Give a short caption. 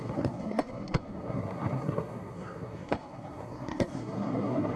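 Aerial firework shells bursting in a display, with dozens of sharp bangs at irregular intervals, often several in quick succession. Voices can be heard in the background.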